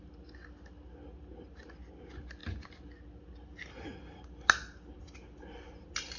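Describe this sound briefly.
Plastic cap and pour spout of an International Delight creamer bottle being worked off by hand: irregular clicks, snaps and short scraping rubs.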